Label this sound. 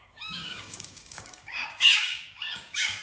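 animal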